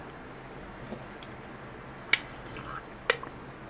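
Handling of a small handheld device, an iPod touch: two short sharp clicks about a second apart over faint steady room hiss.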